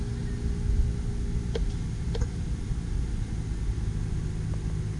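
Steady low rumble of the city at night, with a steady machine hum under it and two faint clicks about one and a half seconds in.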